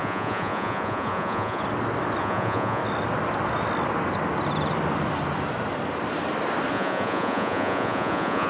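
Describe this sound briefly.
Outdoor ambience picked up by a camcorder's built-in microphone.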